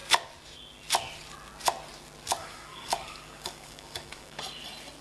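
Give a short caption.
Chef's knife chopping a pile of fresh Vietnamese mint on a wooden chopping board.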